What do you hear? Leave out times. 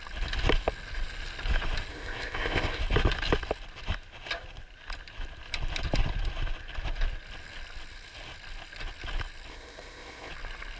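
Salsa Borealis fat bike riding down a dirt singletrack, heard from a camera mounted on the rider: continuous tyre and trail rumble with wind noise, and rattles and knocks from the bike over bumps.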